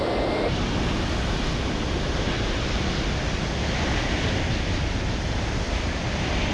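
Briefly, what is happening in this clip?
Wind buffeting the microphone over waves breaking and washing up the beach: a loud, steady rush of noise.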